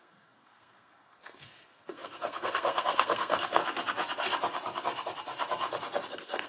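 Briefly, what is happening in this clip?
A scraper tool rubbed hard over clear transfer paper on a wooden sign board, burnishing vinyl lettering down.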